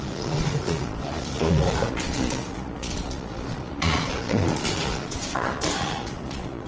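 Cardboard shipping box being opened and handled, its flaps rustling and scraping, with a few sharp knocks, the loudest about halfway through, and a small item set down on a tabletop near the end.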